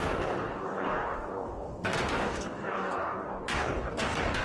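Shotguns firing at flying ducks: an irregular volley of about six loud blasts from several hunters, each with a long echoing tail.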